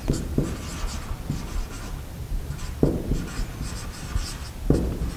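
Marker writing on a whiteboard: faint squeaky strokes, with a few light taps.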